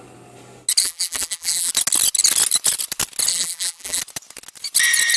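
Quick, irregular clicks and snips of a hand wire crimper/stripper working on electrical wires and crimp connectors. About four and a half seconds in, a steady high-pitched tone starts and rises slightly in pitch.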